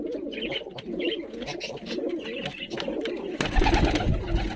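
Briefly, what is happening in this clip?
Domestic fighting pigeons cooing in a small loft, several birds at once.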